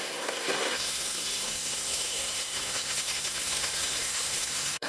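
Electric hand mixer running at high speed, its beaters whipping eggs and sugar in a plastic bowl: a steady whirring hum. The whir grows louder about a second in and breaks off for an instant near the end.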